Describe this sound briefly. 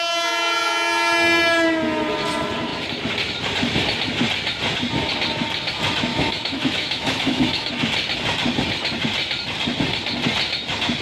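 Tejas Express locomotive horn.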